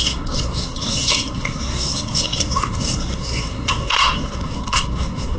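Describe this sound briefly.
Metal camping cookware and a wooden slat tabletop being handled and set onto a steel Stanley lunch box.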